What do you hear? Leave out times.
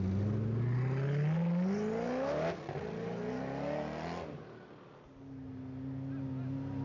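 Koenigsegg Agera R's twin-turbo V8 accelerating hard away from a standstill, the revs climbing steadily. After an edit, a supercar engine holds a steady note.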